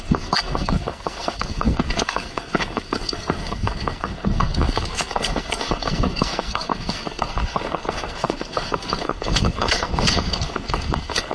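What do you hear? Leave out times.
Hooves of a Missouri Fox Trotter striking a paved road in a steady, rapid run of hoofbeats: the footfall of the horse being asked for a saddle gait or rack going downhill.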